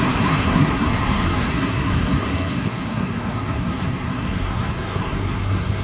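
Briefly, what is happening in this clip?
NE 81 diesel railcar pulling through the station past the listener.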